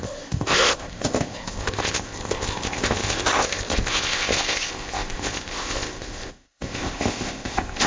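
Packaging on a box of trading cards being torn open and crumpled: a run of crinkling and tearing with small clicks and taps. The sound cuts out for a moment about two-thirds of the way through.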